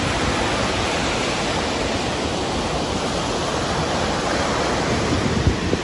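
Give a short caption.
Ocean surf breaking and washing up a sandy shore: a steady rush of water that swells louder and fades again as the waves come in.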